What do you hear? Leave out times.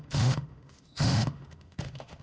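Cordless drill-driver run in a string of short trigger bursts.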